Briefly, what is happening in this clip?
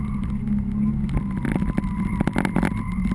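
Car engine heard from inside the cabin on an autocross run, its pitch rising and falling again and again as the car accelerates and slows through the course.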